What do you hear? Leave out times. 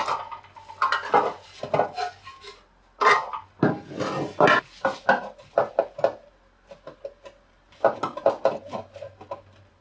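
Rusty sheet-metal parts of an antique heater being handled and pried apart: irregular metal clanks, scrapes and knocks.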